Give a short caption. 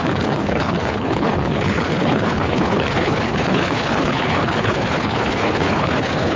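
Steady rushing road and wind noise inside a vehicle driving at speed.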